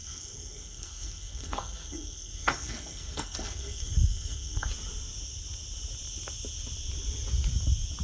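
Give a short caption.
A steady, high-pitched chorus of insects chirring without a break.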